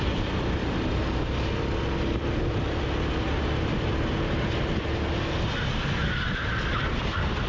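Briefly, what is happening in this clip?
Onboard sound of a rental kart's Honda GX390 single-cylinder four-stroke engine running at racing speed, with heavy wind rumble on the microphone.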